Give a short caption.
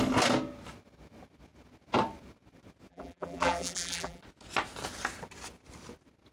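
Kitchen handling clatter.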